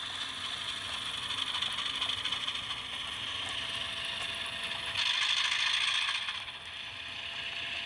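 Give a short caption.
HO-scale Alco C425 model locomotive's TCS WOW Sound diesel decoder playing a diesel engine through its small onboard speaker as the model runs, mixed with the whir of the model's motor and gears.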